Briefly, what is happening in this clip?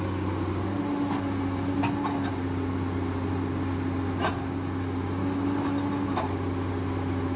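Komatsu PC210LC hydraulic excavator's six-cylinder diesel engine running steadily while digging.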